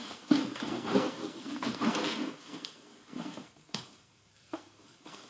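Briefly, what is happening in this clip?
Cardboard beer case being handled, with irregular scratching, rustling and knocking on the box and a few short pauses.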